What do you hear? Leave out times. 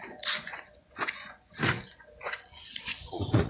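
A car door being opened and a person getting into the driver's seat.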